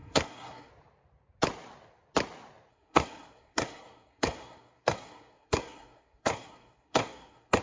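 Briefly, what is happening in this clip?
Taurus GX4 9mm pistol firing eleven shots. One shot comes first.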